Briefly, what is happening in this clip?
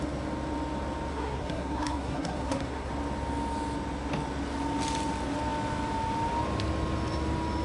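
Cat 308 mini excavator's diesel engine running under load, with a steady hydraulic whine that steps slightly up and down in pitch as the controls are worked. Scattered sharp knocks and cracks of the machine working through stumps and brush.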